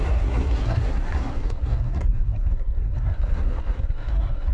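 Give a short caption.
Wind buffeting the microphone with a steady low rumble, while an electric commuter train approaches from a distance.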